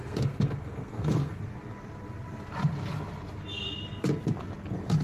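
Steel measuring cup clinking against the rim of a steel milk bucket as milk is scooped out and poured into a plastic drum, making a string of irregular sharp knocks.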